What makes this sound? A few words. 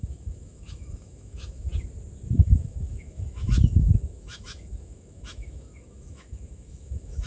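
ambience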